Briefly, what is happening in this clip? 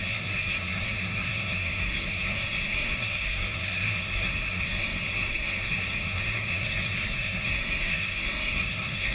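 Syma S107G micro coaxial RC helicopter's small electric motors and rotors whining steadily, heard up close from a camera taped to its underside.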